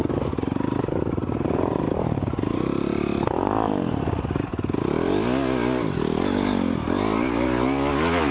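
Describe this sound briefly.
Dirt bike engine heard up close from the bike itself, revving up and down in quick rises and falls as it is ridden along a rough trail, with clattering from the bike over the ground.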